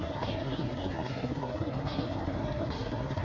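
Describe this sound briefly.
Several Royal Enfield Bullet motorcycles running steadily at low speed, their single-cylinder engines blending into one continuous engine note.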